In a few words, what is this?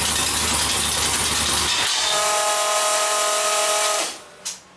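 car engine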